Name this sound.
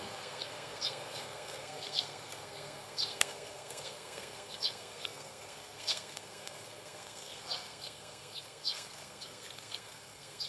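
bird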